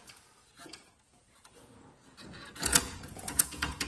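License plate being fitted back onto its removable holder bracket: a single click at first, then a quick cluster of sharp clicks and knocks about three seconds in, as the plate seats.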